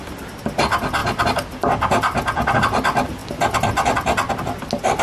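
Silver coin scratching the coating off a paper lottery scratch ticket in rapid back-and-forth strokes. It starts just under a second in and runs in bursts, with a short pause near the middle.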